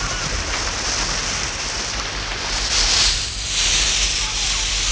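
Sea water washing over shore rocks, a steady hissing surf that swells briefly about three seconds in.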